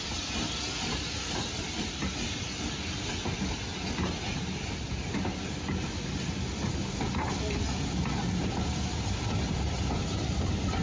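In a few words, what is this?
steam train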